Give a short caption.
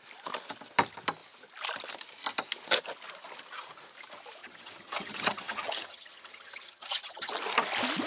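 Water sloshing and splashing around a small boat being worked through snags, in irregular bursts with scattered clicks and knocks.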